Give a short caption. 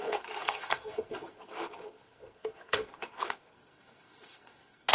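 Handling noise of an MDT Oryx rifle chassis and its polymer magazine: scattered clicks and knocks of parts being fitted and set down, with stretches of rubbing and rustling.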